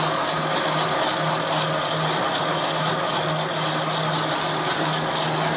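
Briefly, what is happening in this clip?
Snack extrusion line running: the extruder and the stainless-steel cutter chopping the extruded corn-puff rope make a loud, steady machine din, a constant low hum under a dense high clatter.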